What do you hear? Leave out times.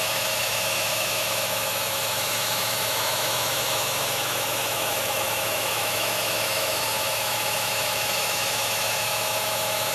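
Milling machine cutting a part with a carbide three-flute end mill under air-driven mist coolant: a loud steady hiss with steady machine tones.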